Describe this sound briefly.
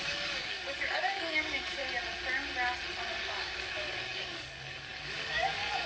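Cordless drill running steadily, its bit grinding into the base of a ceramic pot; the hole is slow going. A voice talks over it.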